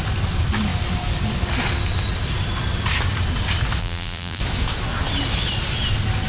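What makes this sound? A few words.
insect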